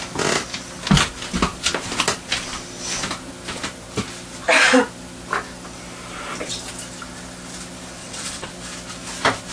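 Dishes clinking and knocking in a small caravan kitchen sink during washing up, with one loud cough about four and a half seconds in.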